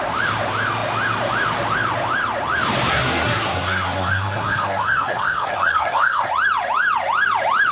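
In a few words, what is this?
fire engine siren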